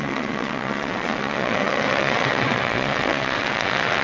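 Model electric locomotive and panoramic coaches running out of a tunnel on a model railway: a steady rumble of the motor and the wheels on the track, with a low hum.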